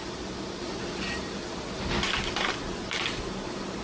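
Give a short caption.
Dry rolled oats poured from a plastic bag into a glass bowl.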